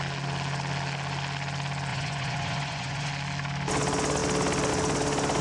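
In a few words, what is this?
helicopter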